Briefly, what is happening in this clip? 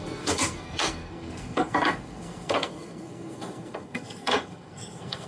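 Wooden workpieces handled and set down on a wooden workbench.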